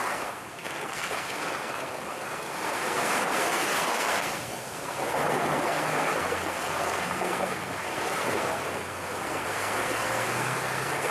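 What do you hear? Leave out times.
Ocean surf: a steady wash of waves, with breakers swelling up and falling away several times.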